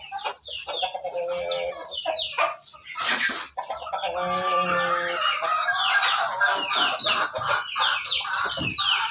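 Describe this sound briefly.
Pelung–Bangkok crossbred chickens clucking and calling continuously.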